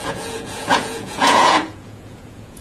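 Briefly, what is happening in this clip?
Canon Pixma MG2570S inkjet printer printing a colour page: a repeating mechanical whir with regular ticks as the print head works across the sheet.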